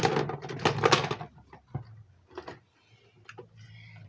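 Handling noise: a burst of rustling and knocking for the first second and a half, then scattered light clicks and taps.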